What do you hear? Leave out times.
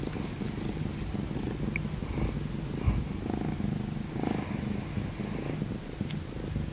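Tabby kitten purring steadily, a close, low rumble, while it kneads and nuzzles a hand.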